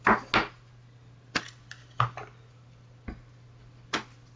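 Clear acrylic stamp block and stamp clicking and knocking on the work surface as they are pressed down, lifted and set aside: two sharp clicks close together at the start, then scattered lighter taps.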